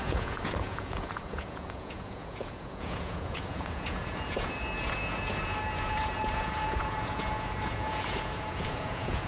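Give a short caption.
Footsteps on a paved sidewalk, irregular and fairly faint, over a steady low hum.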